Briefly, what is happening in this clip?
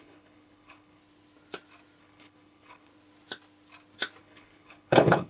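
Scattered sharp clicks and snips of a cutting tool and plastic wiring sheath being handled as the sheath is cut to length.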